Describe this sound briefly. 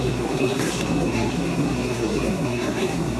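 Steady machine hum with a thin high whine, with a few faint soft scrapes as gloved hands roll dough balls in a bowl of breadcrumbs.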